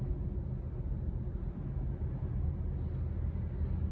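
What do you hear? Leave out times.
Steady low rumble of a car heard from inside its cabin as it rolls slowly in congested freeway traffic, with a faint steady hum underneath.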